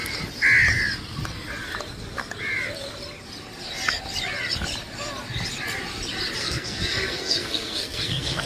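A flock of house crows cawing: many short, harsh calls overlapping, with the loudest about half a second in.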